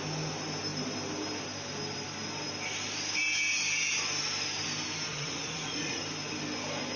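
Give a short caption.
Rotary drum maggot dryer running, its drum and fan giving a steady hum with a thin high whine.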